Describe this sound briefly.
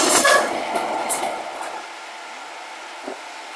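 Forging hammer dies striking a red-hot steel bar in a swage.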